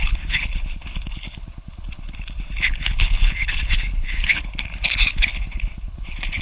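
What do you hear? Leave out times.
Dry grass stalks scraping and crackling against a camera mounted on a walking dog's back, over a steady low rumble from the mount jostling with the dog's movement.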